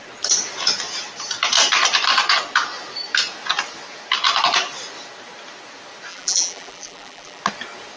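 Computer keyboard typing: two quick runs of keystrokes with a few single key clicks between them, then one sharp mouse click near the end.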